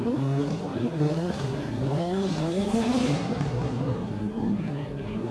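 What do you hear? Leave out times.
Ford Fiesta rally car's engine revving up and dropping back again and again as it is driven hard, the pitch climbing and falling several times in quick succession.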